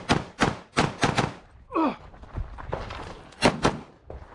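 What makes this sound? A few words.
pistol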